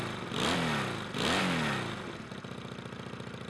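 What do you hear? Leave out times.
Honda Rebel 250's 234cc twin-cylinder engine firing up and settling into a steady idle.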